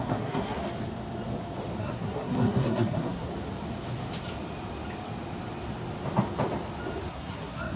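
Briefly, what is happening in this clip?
Kawasaki C151 metro train running, heard from inside the passenger car.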